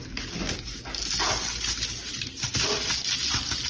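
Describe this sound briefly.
Spice shaker shaken over raw chicken on parchment paper: a light, scratchy rattle and patter of seasoning granules.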